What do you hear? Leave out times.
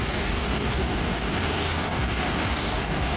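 BMW 1 Series with a freshly rebuilt engine idling steadily as the car creeps forward, a low even engine hum. A few short, high chirps come and go over it.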